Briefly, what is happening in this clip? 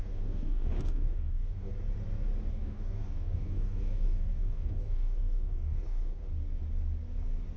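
Jeep Wrangler engine running at trail speed over a heavy low rumble, its pitch rising and falling with the throttle.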